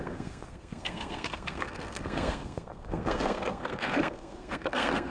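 Irregular rustling and crunching of snow and ice as someone kneels and works by hand at an ice-fishing hole.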